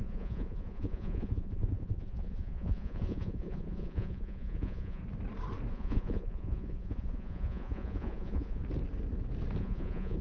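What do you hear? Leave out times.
Wind rumbling on the microphone during a fast hardtail mountain bike descent on a dirt trail, with tyre noise and frequent short knocks and rattles of the bike over bumps.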